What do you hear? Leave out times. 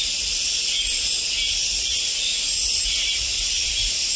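A steady, high-pitched chorus of summer insects in the forest. Now and then it is joined by low wind rumble on the microphone.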